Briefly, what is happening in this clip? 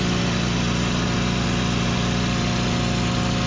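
Sawmill engine running steadily under a sustained drone.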